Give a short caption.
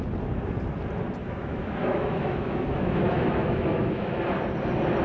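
Boeing 747-400 climbing out overhead, its four jet engines making a steady rushing noise.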